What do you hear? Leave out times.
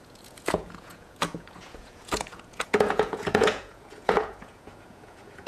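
Kitchen preparation sounds.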